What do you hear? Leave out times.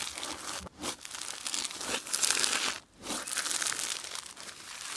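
Bead-filled crunchy slime being squeezed and kneaded by hand, giving dense crackling and crunching in repeated squeezes with short pauses between them.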